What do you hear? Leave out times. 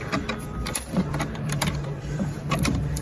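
A boat's fiberglass anchor-locker hatch being unlatched and lifted by hand: scattered clicks and knocks.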